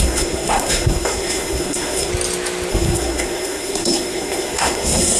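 Metal fork and spoon clinking against a dish while eating, a few scattered sharp clicks over a steady low hum.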